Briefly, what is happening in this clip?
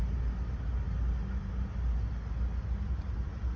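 Two GE AC4400CW diesel locomotives (CSX class CW44AH) backing away as light engines, their 16-cylinder diesel engines giving a steady low rumble that slowly fades as they recede.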